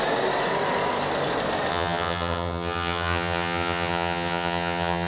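Electric ATV drive motor whining as it drives, its pitch rising and then falling. About two and a half seconds in, this gives way to a steady low rumble of a utility vehicle's engine running.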